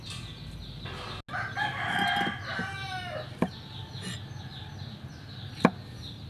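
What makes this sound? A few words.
rooster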